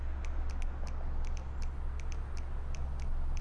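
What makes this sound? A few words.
ambience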